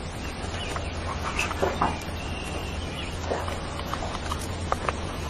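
Short, scattered bird calls and chips, faint, over a steady low hum.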